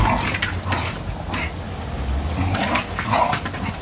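A dog making a string of short, rough vocal noises every second or so while playing with a ball, with a sharper, louder one at the very end.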